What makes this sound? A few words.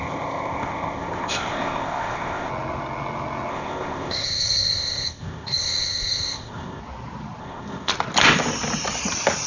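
carbonation machine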